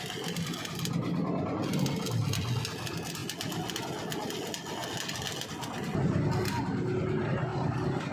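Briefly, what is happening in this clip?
Stick welding arc crackling and sputtering as an electrode lays a bead on the steel frame of a concrete mixer.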